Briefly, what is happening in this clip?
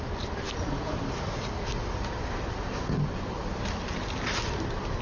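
A long knife trimming a pineapple in short cuts.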